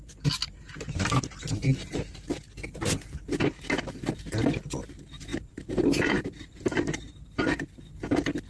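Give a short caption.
Hands handling metal refrigerant cans and a brass can-tap valve: irregular small clicks, knocks and clinks of metal on metal as the valve is fitted and screwed onto the top of a can.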